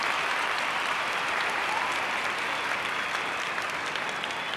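Crowd applause and cheering, a dense clapping noise that slowly fades, with a few light clicks.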